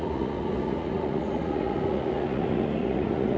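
Hangzhou Metro Line 5 subway train running: a steady loud rumble of wheels on rail, with a steady motor whine over it.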